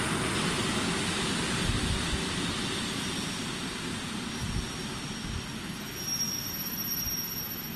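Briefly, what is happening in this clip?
A train running through the station.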